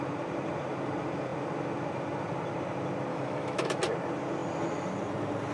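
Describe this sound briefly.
Steady engine drone of a John Deere 9420R four-wheel-drive tractor pulling a grain cart, heard from inside its cab.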